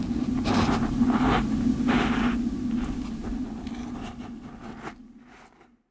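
Scratchy scraping and rustling of a star-nosed mole's claws digging in soil, in several rough bursts over a steady low hum. It fades away and cuts off about six seconds in.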